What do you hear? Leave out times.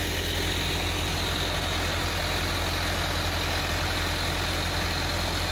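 Sonalika 60 tractor's diesel engine running steadily under load, turning a PTO generator that powers two water-pump motors: an even, continuous drone with a deep hum.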